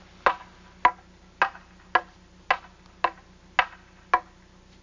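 Wooden quarterstaffs clacking together in a staged fight: about eight sharp wooden knocks, evenly spaced at roughly two a second.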